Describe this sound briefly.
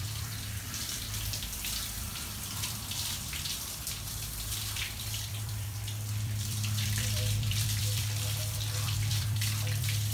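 Water from a garden hose spraying and splashing on a wet dog's coat and the patio pavers, over a steady low hum.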